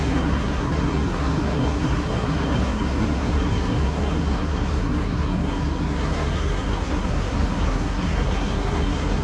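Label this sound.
ship engine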